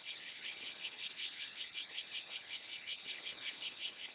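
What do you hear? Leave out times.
Steady high-pitched insect chorus, a continuous shrill buzzing with a fine rapid flutter, holding an even level.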